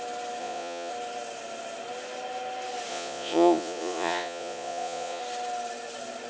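Small wood lathe running with a steady motor whine while a cloth rubs polish onto the spinning bowl; the pitch wavers slightly a few times.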